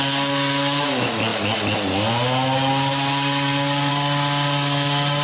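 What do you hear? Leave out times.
An engine running hard, its pitch sagging steeply and climbing back several times, with a high whine coming and going.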